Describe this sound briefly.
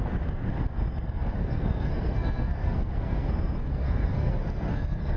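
Can-Am Spyder three-wheeled motorcycle cruising at highway speed: a loud, steady rush of engine, road and wind noise at the camera microphone, with no change in pace.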